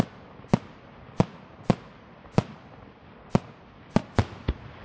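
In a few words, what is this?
fireworks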